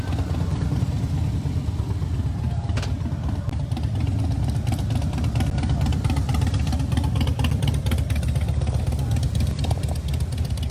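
Motorcycle engines running, a steady deep low sound.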